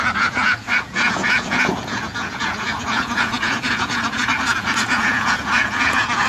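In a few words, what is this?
duck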